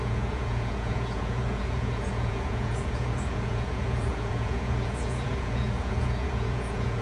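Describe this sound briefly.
Steady low hum and hiss of background room noise, with a few faint high ticks.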